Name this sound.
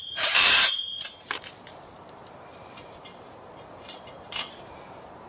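drill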